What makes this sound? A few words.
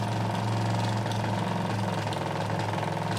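toy steam engine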